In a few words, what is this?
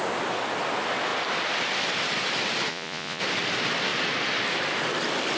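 water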